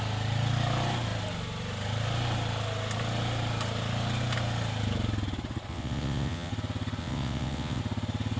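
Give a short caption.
Side-by-side UTV engine running at low speed over a rough dirt trail, its pitch rising and falling as the throttle is worked.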